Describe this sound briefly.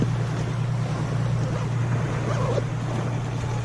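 Steady low motor drone, even in pitch, with a few faint clicks over it.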